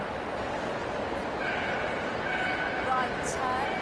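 A dog whining in short, high, wavering cries about halfway through and again near the end, over the steady murmur of a large crowd.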